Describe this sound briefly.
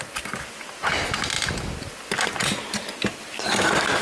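Irregular clicks, knocks and rattles of hardware being handled and set down on a workbench, with a few short scraping or rustling patches.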